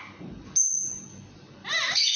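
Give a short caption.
A lutino Indian ring-necked parakeet calling and chattering in a run of short, high-pitched bursts.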